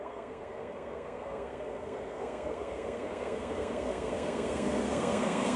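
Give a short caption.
A freight train of empty car-carrier wagons, hauled by a class 269 electric locomotive, passes without stopping.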